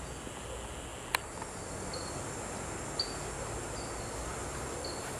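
Steady high insect chorus with short, high chirps recurring every second or so, and a sharp click about a second in.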